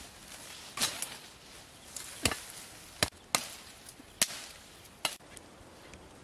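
A blade chopping into a green wooden branch: about six sharp chops at irregular intervals.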